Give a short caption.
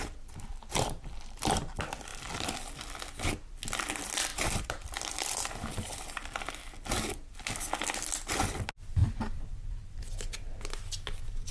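Hands squishing and kneading fluffy slime packed with foam beads: dense, irregular crackling and popping.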